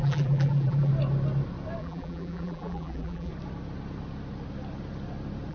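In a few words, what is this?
machine hum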